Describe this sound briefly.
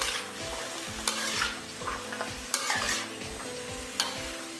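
Metal ladle scraping and turning pumpkin, onion and chicken strips in a metal wok as they stir-fry and sizzle.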